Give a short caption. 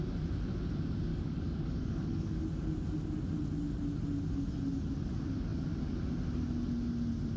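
Cabin noise of a Boeing 737-800 rolling down the runway just after landing: a loud, steady roar and rumble.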